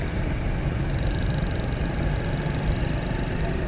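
Motorcycle engine running steadily while the bike is ridden, heard from the rider's seat, with the noise of surrounding street traffic.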